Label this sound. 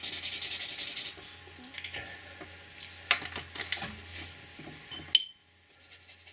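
marker pen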